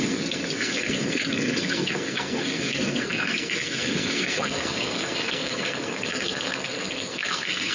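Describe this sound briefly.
Tap water running into a stainless steel bowl in a sink while a head of broccoli is rinsed by hand under the stream.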